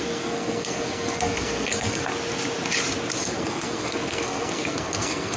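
Fingers mixing a thick, wet yogurt-and-spice masala paste in a steel bowl: soft squishing with scattered light clicks and ticks against the metal.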